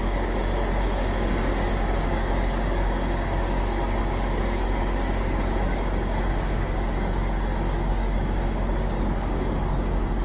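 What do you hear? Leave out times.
Semi truck's diesel engine running steadily at low speed, heard from inside the cab as a constant low drone while the rig backs slowly.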